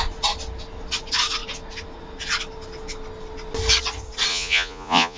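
Spaghetti being tossed and stirred with metal tongs in a frying pan with egg and cheese carbonara sauce: a run of short, wet swishing and scraping strokes. A steady hum runs underneath.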